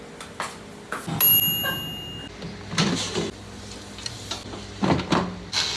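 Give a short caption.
Cookware and an air fryer being handled.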